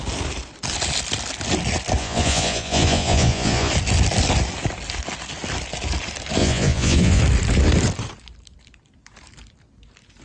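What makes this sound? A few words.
bubble wrap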